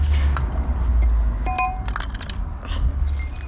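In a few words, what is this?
hammer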